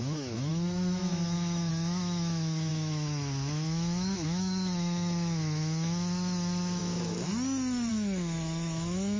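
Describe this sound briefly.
Two-stroke chainsaw running at full throttle while cutting into a tree trunk, its pitch dipping and recovering a few times.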